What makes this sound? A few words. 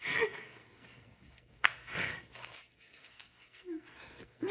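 breathing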